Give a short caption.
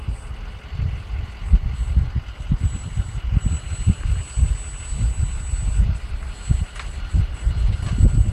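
Wind buffeting the microphone in uneven gusts. Above it, a faint, thin high whine that comes and goes: the distant electric motor and propeller of a small RC float plane in flight.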